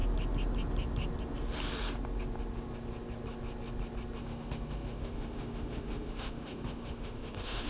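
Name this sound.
colored pencil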